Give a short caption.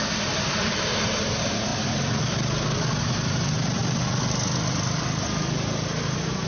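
A small engine running steadily.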